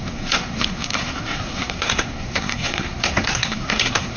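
A cardboard Doms 12-colour pencil box being handled and its tuck flap opened: a scatter of small irregular clicks and taps, several close together past the middle.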